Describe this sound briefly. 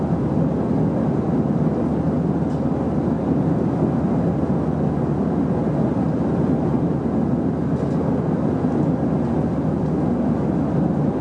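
Steady cabin noise of an Airbus A319 airliner in flight, a constant roar of engines and airflow heard inside the cabin.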